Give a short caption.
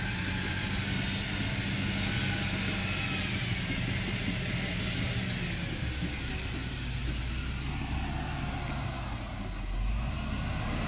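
Caterpillar D7R crawler dozer's diesel engine running under work, its pitch slowly rising and falling.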